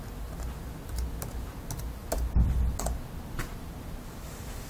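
Keys being typed on a Toshiba Satellite L750D laptop keyboard: faint, irregular key clicks while a password is entered, with a louder knock about two and a half seconds in.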